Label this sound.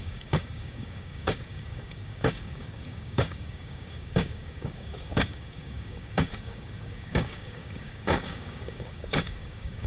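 chopping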